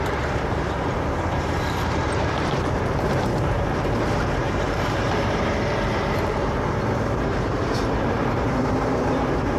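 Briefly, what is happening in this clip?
Semi truck's diesel engine running steadily, heard from inside the cab while the truck drives.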